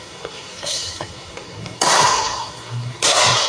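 Badminton rackets striking a shuttlecock during a rally: two sharp hits about a second apart in the second half, each ringing out briefly in the hall's echo, after a few faint taps in the first half.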